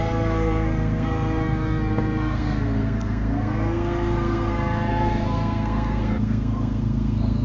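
Radio-controlled electric model plane flying, its motor and propeller giving a steady whine. The pitch sags about halfway through, climbs back, and the whine cuts off sharply about six seconds in. A low steady hum runs underneath.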